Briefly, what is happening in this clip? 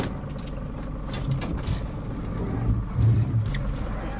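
Outboard motor running steadily at trolling speed, a low hum under the whole stretch, with several sharp clicks and knocks from handling gear in the boat.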